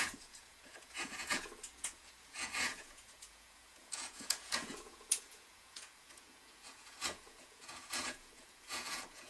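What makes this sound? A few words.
chisel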